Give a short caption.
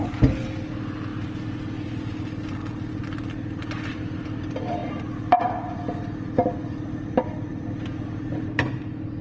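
Filled tortilla wrap frying in a hot pan: a soft sizzle over a steady hum, broken by scattered knocks and clinks against the pan.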